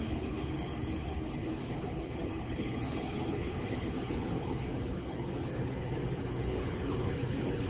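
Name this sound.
passenger train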